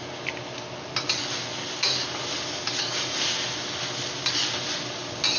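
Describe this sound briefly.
Stir-fried rice noodles and vegetables sizzling in a carbon steel wok.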